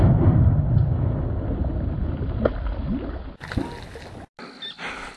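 The lingering low rumble and echo of a shotgun blast from a Stoeger M3500 semi-automatic shotgun, fading away over about three seconds, with a couple of faint clicks. The rumble then gives way to quiet open-marsh background.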